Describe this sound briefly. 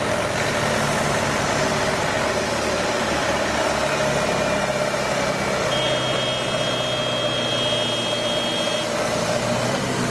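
Small Massey Ferguson tractor's engine running hard and steady under load as it pulls a weighted sled.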